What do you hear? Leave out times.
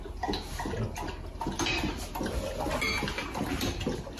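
Scattered clinks and knocks as a glass bowl of dough is set into a stand mixer and its attachment is fitted, over faint kitchen noise.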